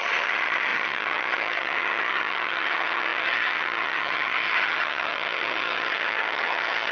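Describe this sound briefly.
Boeing 737 jet engines in reverse thrust during the landing roll on a wet runway.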